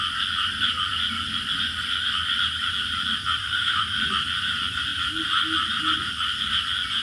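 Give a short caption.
Dusk chorus of frogs and crickets: a dense, unbroken trilling that holds steady throughout. Now and then a short low call of about three quick notes sounds through it.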